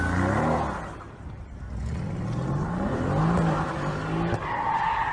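Sports car engine revving up and down as it drifts in circles, rear tyres spinning and squealing in their own smoke. The engine eases off briefly about a second in, then climbs again, and a steady tyre squeal sounds near the end.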